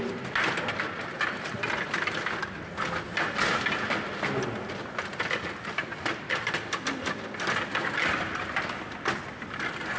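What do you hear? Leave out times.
STIGA rod hockey game in play: irregular sharp clacks and rattles of the puck, the plastic player figures and the control rods knocking against the board.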